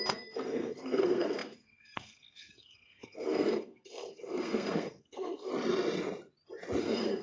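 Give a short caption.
Hand-milking a water buffalo: streams of milk squirting into a half-full steel bucket, heard as a frothy hiss in repeated spurts with short breaks between them.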